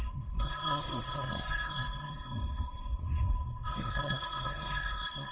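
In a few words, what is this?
phone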